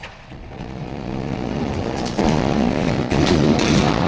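Die-cast Hot Wheels monster trucks rolling down a plastic drag-race track, a rumble that grows louder, then three loud clattering knocks in the second half as they reach the bottom.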